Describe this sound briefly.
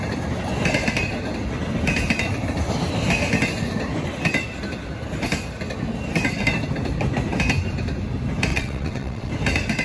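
Double-stack intermodal freight cars rolling past at steady speed: a continuous rumble with a rhythmic clickety-clack of wheels passing over the track.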